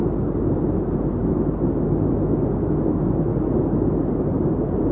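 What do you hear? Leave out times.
Steady droning rumble of bomber piston engines in flight.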